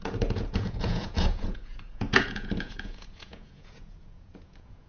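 Rotary cutter blade rolling through layered polyester satin against a ruler on a cutting mat, giving a gritty cutting sound for about two seconds. It is followed by one sharp clack and then soft rustling of the cut satin pieces being handled, which fades out.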